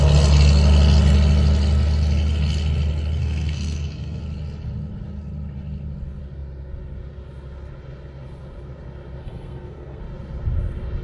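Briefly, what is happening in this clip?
1945 Mack NO 7.5-ton prime mover driving on the road.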